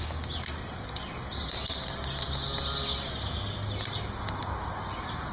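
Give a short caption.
A boiled crayfish claw's shell being cracked and picked apart by fingers: about eight sharp, short cracks come at irregular intervals over a faint steady background.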